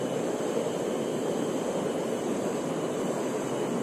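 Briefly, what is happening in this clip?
Water rushing and splashing over rocks in a small stream cascade: a steady rush without pauses.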